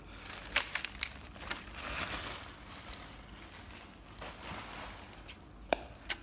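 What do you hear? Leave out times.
Plastic wrapping crinkling and rustling as a shuttlecock tube is handled.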